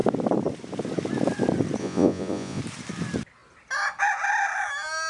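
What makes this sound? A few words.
rooster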